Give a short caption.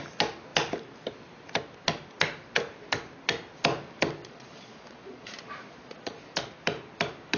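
A small hand adze chopping out the bowl of a wooden spoon.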